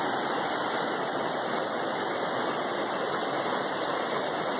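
Steady rushing of river water, an even noise without breaks.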